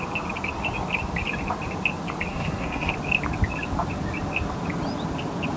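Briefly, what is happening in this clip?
Outdoor ambience.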